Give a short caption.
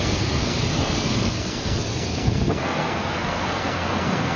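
Steady rush of water from a river tidal bore surging upstream.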